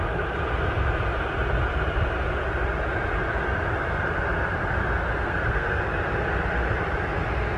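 Jet engine noise from a departing Ryanair Boeing 737 at takeoff power: a steady low rumble under a strong hissing roar, swelling slightly around the middle.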